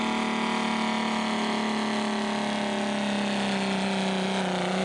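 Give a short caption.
Pulling tractor's diesel engine running flat out under full load as it drags a weight-transfer sled. It holds a high, steady pitch.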